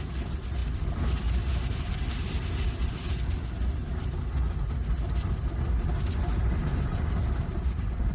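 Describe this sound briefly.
Typhoon wind and driving rain, heard as a loud, steady rush with a heavy low rumble from the gusts buffeting the phone's microphone.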